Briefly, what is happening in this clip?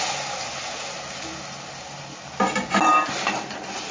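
Tamarind water poured into a hot kadai of frying onions, tomatoes and masala sizzles loudly.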